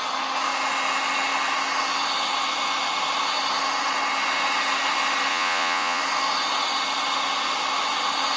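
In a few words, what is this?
heat gun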